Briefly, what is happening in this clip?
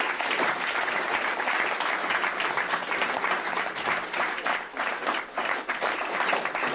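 Audience applauding: a long, steady round of many hands clapping.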